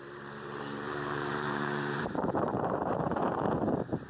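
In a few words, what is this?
electric fan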